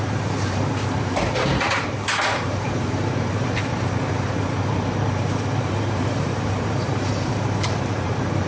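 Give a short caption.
Chopped onion pieces slid off a plate into an empty stainless steel pot, knocking and clattering on the metal.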